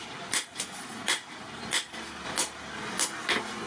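Hand hammer striking a red-hot steel knife blade on a steel post anvil while forging. About six sharp blows come at a steady pace, roughly one every two-thirds of a second, and the last two come closer together.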